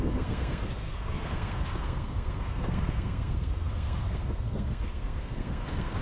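Steady wind rumbling on the microphone, with sea water washing against the side of a small fishing boat.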